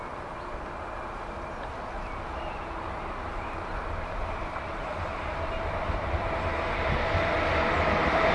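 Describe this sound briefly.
Red DB electric locomotive approaching on the track, its rumble and a steady whine growing louder as it draws near.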